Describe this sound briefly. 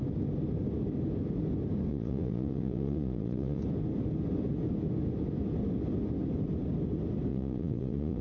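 Airbus A319 cabin noise in the climb after takeoff: engine and airflow noise heard from a window seat, a steady low rumble.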